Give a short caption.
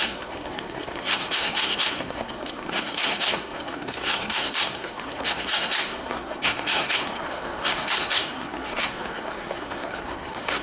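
A lemon being zested on a small flat metal grater.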